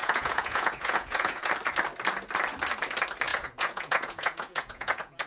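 Audience applauding loudly, the dense clapping thinning to a few scattered claps toward the end and then stopping.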